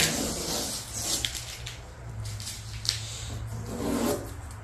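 A hand rubbing and scraping along painter's tape on a car's sheet-metal hood, in several short scratchy bursts.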